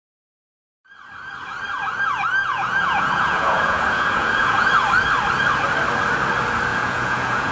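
A 2022 Spartan/Toyne pumper fire engine's bell rings in a steady, sustained tone together with its siren's quick, repeating pitch sweeps. The sound comes in about a second in and swells over the next second.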